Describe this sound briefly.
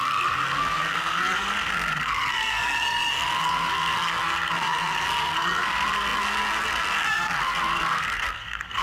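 Westfield sports car's engine revving hard, climbing and falling in pitch over and over with brief breaks at gear changes, with tyre squeal as the car is flung through the autotest turns.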